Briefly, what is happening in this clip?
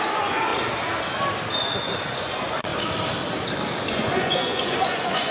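Live basketball game in an echoing gym: the ball dribbling and bouncing on the hardwood, sneakers squeaking in short high squeals several times, and indistinct shouts and chatter from players and spectators.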